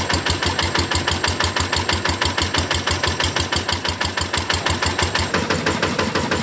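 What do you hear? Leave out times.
Kubota RD 110 single-cylinder diesel engine of a Zaaga BN 120 AT mini combine harvester running, with a steady, even beat of firing strokes.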